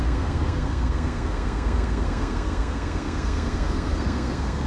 Dešne breg, Maribor, Slovenia - maribor2012 landmark: cona f
June 2012